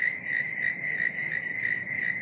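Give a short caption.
A chorus of crickets chirping, a continuous, finely pulsing trill.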